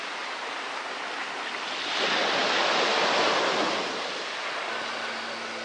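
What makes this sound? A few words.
ocean waves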